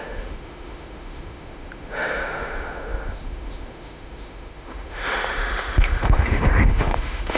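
Two short breaths, faint bird chirps, then from about five seconds in, rustling, knocks and footsteps on scrubby ground as a hiker handles the camera and walks off.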